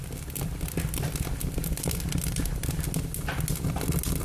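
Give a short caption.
Wood fire crackling in a fireplace: irregular sharp pops and snaps over a low steady rumble.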